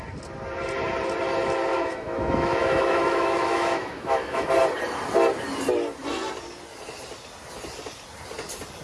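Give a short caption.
Amtrak Pacific Surfliner passenger train sounding its multi-note horn in several blasts as it approaches.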